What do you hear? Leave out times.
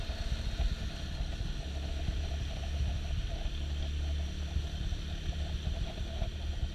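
Suzuki Shooter FV110 moped's 110 cc single-cylinder four-stroke engine running steadily at low riding speed, under constant wind and road rumble.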